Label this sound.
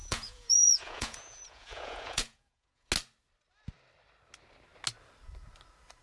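shotgun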